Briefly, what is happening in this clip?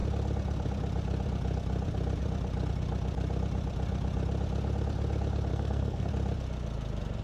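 Massey Ferguson 135's Continental four-cylinder gasoline engine running steadily just after its first start on new ignition points and condenser. It only keeps running with the choke pulled out, a sign of carburetor trouble.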